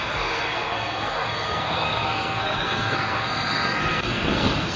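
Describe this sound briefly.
Radio-controlled scale model helicopter in flight: a steady high whine from its motor and rotor, sliding down and back up in pitch several times as it flies past and turns.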